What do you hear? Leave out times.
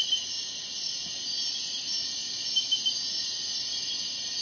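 Night-time rainforest insect chorus of crickets and katydids: a dense, steady, high-pitched trilling.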